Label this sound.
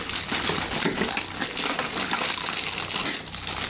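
plastic bag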